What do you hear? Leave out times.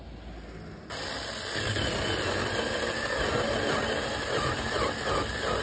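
A 6-inch cordless mini chainsaw that runs on Makita-compatible batteries, cutting into a dry wooden post with the chain biting and throwing chips.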